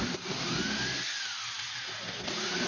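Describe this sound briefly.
Angle grinder with a sanding disc running steadily, a small piece of wood pressed against it for shaping.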